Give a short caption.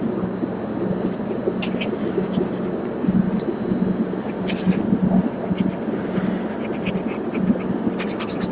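Marker scribbling on paper while colouring in, faint.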